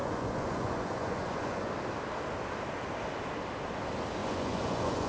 Qianzhouzi, 淡水區, New Taipei City - At the beach
On the beach, Sound of the waves
Zoom H2n MS+XY